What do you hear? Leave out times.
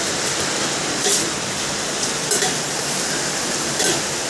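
Water dripping from a leaking roof into metal pots: about six sharp plinks at irregular intervals over a steady hiss of rain.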